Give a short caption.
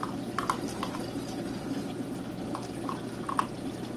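Aquarium filter water trickling and dripping at the surface over a steady low hum, with scattered small drip plinks and a few sharp clicks.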